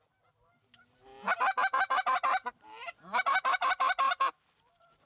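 Canada goose calls blown in two fast runs of clucks and honks, about eight notes a second, with a single honk near the end: hunters calling to flying Canada geese.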